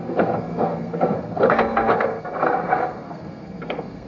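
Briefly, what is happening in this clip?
Threaded steel parts of a marine diesel fuel valve being unscrewed by hand in a vise.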